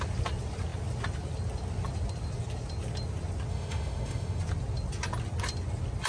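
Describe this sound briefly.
Light metallic clicks and taps as a replacement distributor is worked down into its bore by hand.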